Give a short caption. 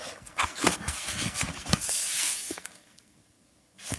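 Pages of a ring-binder junk journal being turned and handled: irregular rustling of paper and fabric pages with small knocks and clicks against the binder rings.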